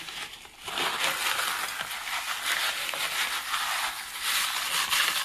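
Dry stuffing-mix crumbs being poured from a packet into a crock pot, a steady crackling rustle of crumbs and crinkling packet that starts about half a second in and lasts about five seconds.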